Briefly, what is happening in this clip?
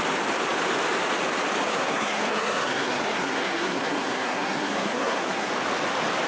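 Small mountain waterfall and stream splashing over rocks.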